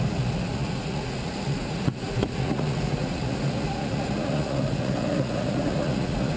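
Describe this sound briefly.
Steady rush of air over the canopy inside an ASH 25 sailplane's cockpit in flight at about 130 km/h, with no engine running.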